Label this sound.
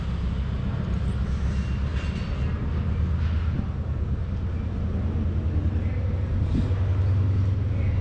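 train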